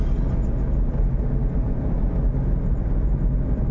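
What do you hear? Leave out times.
A car's engine and tyres give a steady low rumble while driving.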